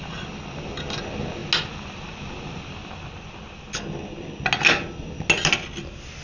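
Metal cooking utensils clinking and knocking against a pot, a few separate sharp clacks with the loudest about four and a half seconds in, over a faint steady hiss.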